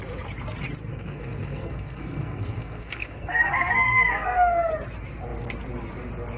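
A rooster crowing once, a call about a second and a half long that falls in pitch at the end.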